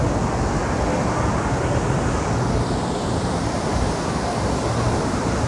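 Steady outdoor city background noise, a low even rumble with wind on the microphone.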